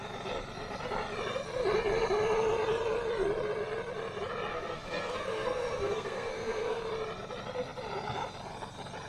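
Handheld propane torch burning steadily with a wavering tone. It is heating the end of a plastic well downpipe to soften it for a barb fitting.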